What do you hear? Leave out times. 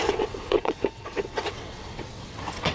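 Metal tools and fasteners clinking and clattering in short clusters of knocks.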